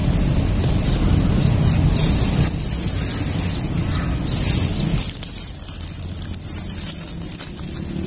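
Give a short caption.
Outdoor rice-paddy ambience.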